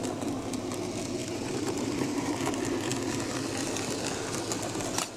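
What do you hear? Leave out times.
N gauge model steam locomotive and mineral wagons running on the layout's track.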